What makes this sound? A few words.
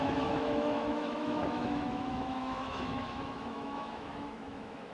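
race car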